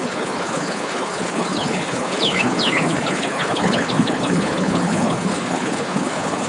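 A small bird calls over a steady outdoor hiss. It gives a few short falling whistles about one and a half to two and a half seconds in, then a fast trill of evenly spaced notes, about seven a second, lasting about two seconds.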